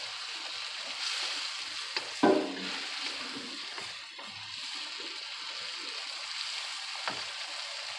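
Celery and other vegetables sizzling in a skillet while being stirred with a wooden spatula: a steady hiss, with a few light clicks. About two seconds in there is a brief voice-like sound, the loudest moment.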